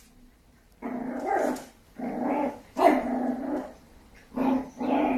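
Shih Tzu barking and growling in about six short bursts, starting about a second in, with a pause in the middle.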